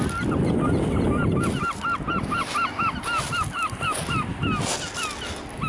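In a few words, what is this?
gull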